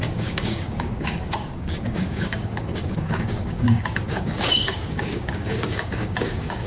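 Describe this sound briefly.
Noodles being eaten fast from a bowl with chopsticks.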